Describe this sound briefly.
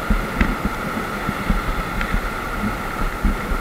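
Whitewater rapids rushing steadily around an inflatable raft, with irregular dull low thumps of water striking the raft and a few sharp ticks.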